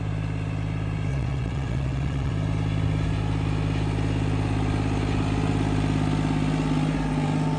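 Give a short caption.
John Deere 5105 tractor's three-cylinder diesel engine running steadily under load while pulling a disc harrow.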